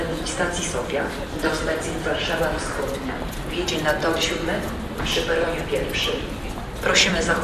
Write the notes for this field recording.
Binaural recording of Central Warsaw railway station hallways with announcements at the end. Recorded with Soundman OKM + Zoom H2n